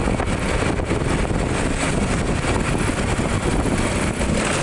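Steady wind rush over the microphone of a moving motorcycle, with its engine running underneath.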